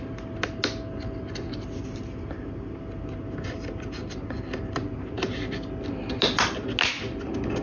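Small plastic covers being pressed and snapped onto the handle brackets of a 12-volt chest fridge: light clicks about a second in, then three sharp snaps close together near the end. Under it the fridge's compressor hums steadily while it runs on maximum cooling.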